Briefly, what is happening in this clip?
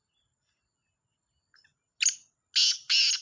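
Black francolin calling.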